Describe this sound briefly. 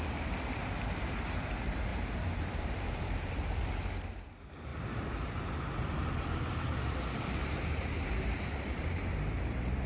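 Rushing floodwater after a heavy rainstorm, heard as steady splashing and gushing in several short takes split by brief cuts: a car splashing through a flooded street, water pouring into a kerbside storm drain, and water welling up out of an overflowing drain onto the pavement.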